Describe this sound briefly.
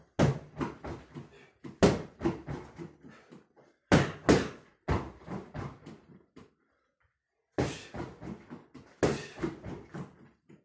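Boxing-gloved punches, hooks thrown from a cross-arm guard, thudding into a freestanding heavy bag.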